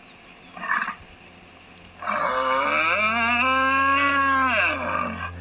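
A cow mooing: a short call about half a second in, then one long moo of about three seconds that drops in pitch at the end.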